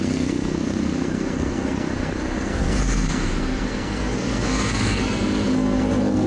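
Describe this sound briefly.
Road traffic: vehicle engines passing one after another, each swelling and fading.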